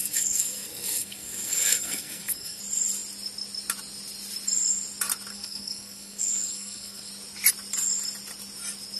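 Crickets chirping at night: short high chirps repeating about every second and a half over a steady high drone. A few light clicks and knocks come from a metal pot and camping stove being handled.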